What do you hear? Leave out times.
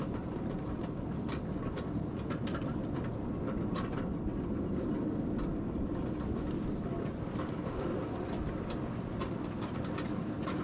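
Ride-on 7½-inch gauge miniature railroad train rolling along its track: a steady rumble of wheels and cars with frequent irregular clicks as the wheels run over rail joints.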